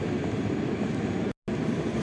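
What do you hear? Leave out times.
ЭП2Д electric multiple unit pulling away from the platform: a steady low rumble of wheels and running gear that eases slightly as the train draws off.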